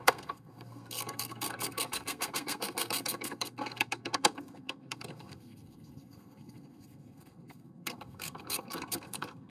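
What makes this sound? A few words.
ratchet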